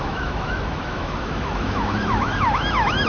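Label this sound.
siren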